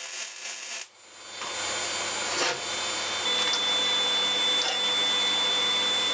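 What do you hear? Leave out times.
Electric jigsaw with a metal-cutting blade sawing thin sheet steel: a steady motor whine with the blade's chatter, in several takes that break off abruptly.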